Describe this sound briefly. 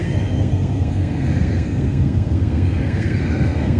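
Double-stack intermodal freight train's well cars rolling past close by: a steady heavy rumble of steel wheels on rail.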